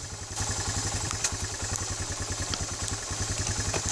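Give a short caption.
ATV engine running under way over rough trail ground.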